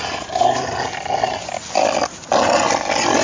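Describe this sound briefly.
Rottweiler growling while gripping a chunk of wood in its jaws during tug-of-war play, a run of rough growls with short breaks.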